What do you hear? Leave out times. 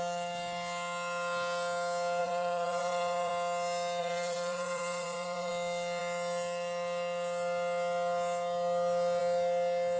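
ACA Howler civil defense siren sounding a loud, steady tone with many overtones as its horn rotates, the level slowly swelling and dipping as the horn turns.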